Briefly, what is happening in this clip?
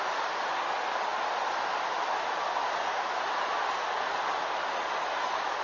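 A large congregation all praying aloud at once, their overlapping voices merging into a steady, loud roar.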